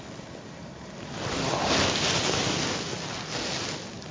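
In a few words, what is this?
wind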